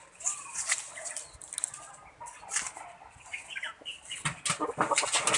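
Backyard chickens clucking faintly in short scattered calls. Near the end a run of close scratchy clicks and rustling is the loudest sound.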